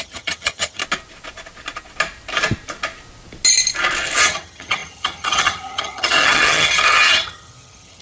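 Light metal clicking and scraping from a homemade threaded-rod bearing press being taken off a bottom bracket: a quick run of small clicks, then two bursts of metal-on-metal rubbing as the nut and washers are worked off the rod.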